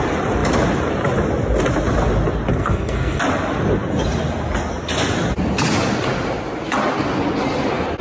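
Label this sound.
skateboard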